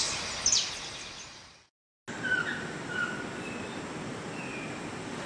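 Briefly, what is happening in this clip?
A chestnut-mandibled toucan gives two loud yelping calls in quick succession. Fainter calls before them are taken to be its mate answering from further off.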